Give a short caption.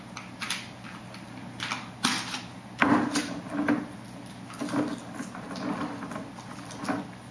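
Irregular clicks, taps and knocks of kitchen containers and utensils being handled on a countertop.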